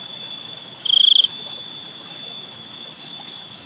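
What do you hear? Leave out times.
Night-time crickets trilling steadily at several pitches.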